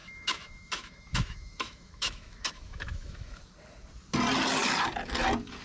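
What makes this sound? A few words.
shovel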